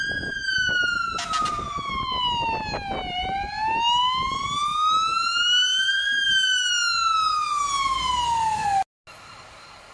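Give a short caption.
Fire engine siren on a slow wail.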